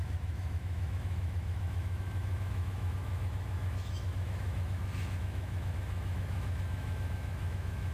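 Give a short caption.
Diesel-electric locomotives, a Norfolk Southern GE wide-cab and a Conrail-painted EMD SD60I, working at full throttle while moving slowly with a heavy coal train on a grade: a loud, steady, deep engine rumble.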